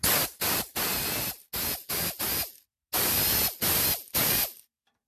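Air tool driving a socket on a long extension onto a bolt near the flex plate, triggered in about nine short bursts of loud hiss with brief gaps between them. It stops about a second before the end.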